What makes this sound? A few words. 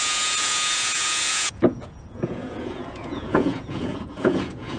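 belt sander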